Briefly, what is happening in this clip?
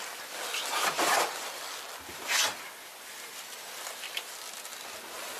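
Cloth cover and insulation being lifted and peeled back off the frames of a wooden beehive: faint rustling and scraping in a few short strokes.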